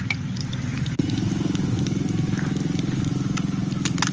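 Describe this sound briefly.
Small battered fish frying in hot oil in a wok over a wood fire, with scattered crackles and pops.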